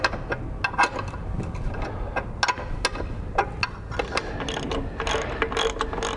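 Rapid, irregular metallic clicks and clanks as an outboard gearbox (lower unit) is lifted and fitted back onto the leg, its greased driveshaft splines going back in.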